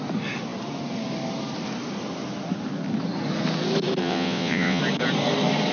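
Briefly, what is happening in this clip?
Highway traffic noise with a steady low rumble, heard through a patrol car's dashcam microphone.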